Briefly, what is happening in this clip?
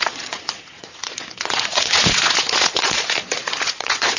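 Clear plastic bags of diamond painting drills crinkling and rustling as they are handled.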